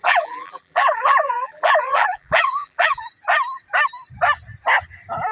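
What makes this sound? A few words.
dog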